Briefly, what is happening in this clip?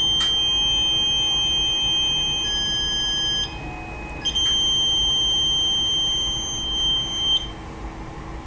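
Planmeca ProMax X-ray unit's exposure warning tone during a beam check exposure.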